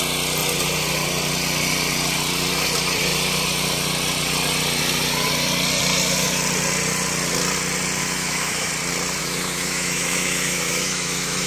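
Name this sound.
rotary tiller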